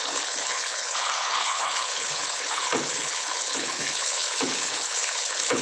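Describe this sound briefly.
Red chilies and garlic sizzling in hot oil in a stainless-steel wok: a steady frying hiss with scattered pops.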